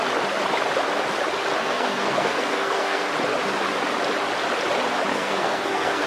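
Shallow rocky stream rushing and churning over stones in small rapids, loud and close to the microphone.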